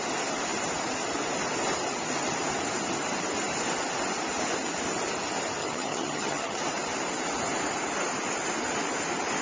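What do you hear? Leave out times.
Canal water rushing through a narrow concrete sluice gap and falling into a pool of churning white water: a steady, unbroken rush.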